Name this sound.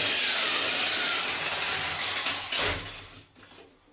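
hole saw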